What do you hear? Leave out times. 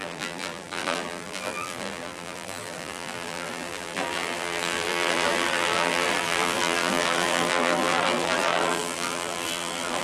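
Hino 500 tractor unit hauling a container trailer.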